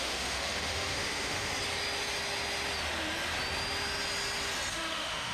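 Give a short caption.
Angle grinder with a cut-off disc cutting into steel: a loud, steady grinding hiss over the motor's whine.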